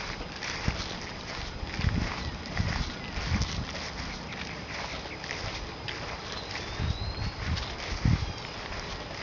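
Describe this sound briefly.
Outdoor ambience on a moving handheld camcorder: irregular low bumps of wind and handling on the microphone.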